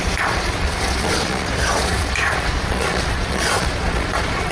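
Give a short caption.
Spiced curry gravy for fish curry sizzling and bubbling in an aluminium kadai as it is stirred.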